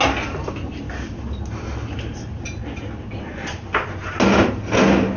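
Kitchen handling sounds as an orange is cut with a knife on a cutting board: a knock near the start, light clicks, then two loud, sharp knocks about half a second apart near the end.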